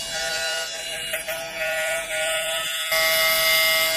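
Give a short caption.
Small electric motor of a milling spindle buzzing with a steady whine while cutting slots in aluminium.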